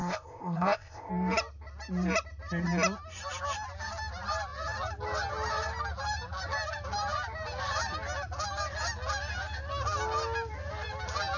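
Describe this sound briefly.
Canada goose honks and clucks, many overlapping in fast runs.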